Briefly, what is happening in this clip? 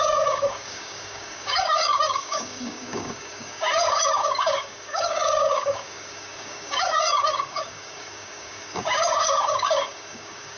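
Wild turkey tom gobbling repeatedly.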